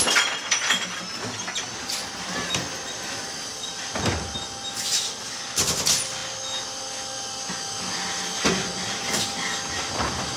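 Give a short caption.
Electric refuse truck's automated side-loader arm at work: a steady electric whine, with tones that glide up and down as the arm lifts and lowers, and repeated clunks and bangs as recycling carts are gripped, tipped into the hopper and set down.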